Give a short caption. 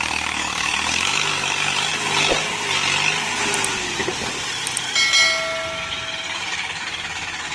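Diesel engines of a Sonalika tractor and a JCB backhoe loader running under load as the backhoe pushes the mud-laden trailer.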